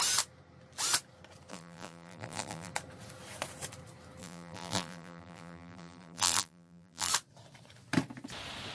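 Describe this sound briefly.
Power drill with a small twist bit boring holes through a plastic enclosure lid.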